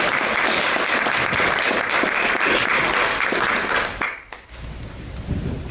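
Lecture-hall audience applauding, stopping fairly abruptly about four seconds in; a quieter low rumble with a few knocks follows.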